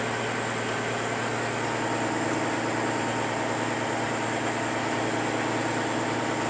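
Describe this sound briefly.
Engine of a large vehicle running steadily as it creeps along in first gear, heard from inside the cab, with its note shifting a few times.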